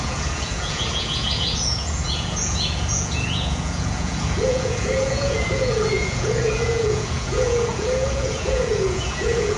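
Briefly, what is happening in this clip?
Several small birds chirping and trilling in scattered calls.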